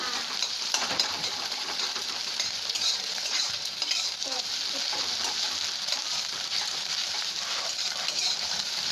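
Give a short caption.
Beaten egg sizzling as it fries in hot oil in a metal kadai, with a steady high hiss. A metal spatula scrapes and stirs through it, breaking it up into scrambled egg.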